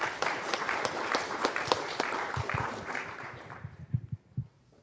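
Audience applauding, dying away after about four seconds, followed by a few scattered knocks.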